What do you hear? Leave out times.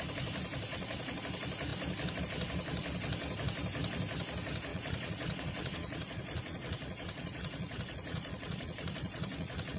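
HighTex 71008R automatic pattern sewing machine running, its needle stitching through braided harness rope in a fast, even rhythm under a steady high hiss.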